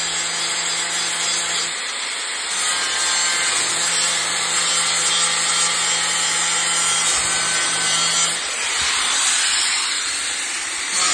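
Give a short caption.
Electric angle grinder grinding down weld seams on a steel trunk pan: a continuous grinding rasp over the motor's steady hum.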